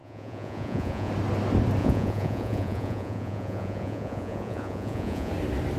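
Airport terminal hall ambience heard while riding an escalator: a steady low hum and rumble that fades in over the first half second, with a brief louder swell about two seconds in.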